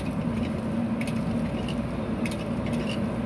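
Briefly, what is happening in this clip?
JCB 3DX backhoe loader's diesel engine running at a steady drone while the backhoe arm digs soil and swings the bucket, with scattered light clicks and knocks throughout.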